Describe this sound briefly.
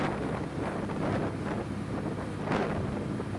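Motor launch under way: its engine drones steadily, with water rushing in the wake and wind buffeting the microphone in irregular gusts.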